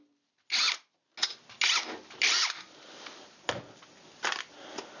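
Cordless drill run in about five short bursts, driving small Phillips-head screws into a wooden strip, followed by a few clicks of handling.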